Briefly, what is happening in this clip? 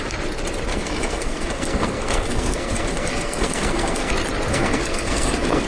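Bicycle rolling over cobblestones: a dense, continuous rattle of the tyres and frame jolting over the stones.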